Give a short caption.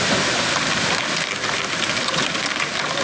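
Hard plastic wheels of children's pedal tractors rolling over gravel and wet paving: a steady crackling hiss dotted with many small clicks and rattles.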